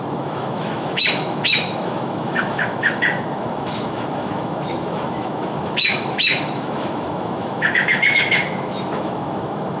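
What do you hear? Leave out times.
American robin giving its distress call.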